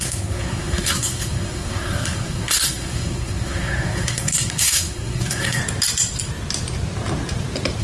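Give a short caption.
Small metal clicks and clinks from a footpeg bracket and its bolts being handled and fitted against a dirt bike's frame: a dozen or so scattered sharp clicks over a faint low hum.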